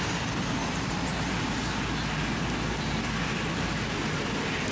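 Steady outdoor background noise: an even hiss over a low rumble, with no distinct calls or other events.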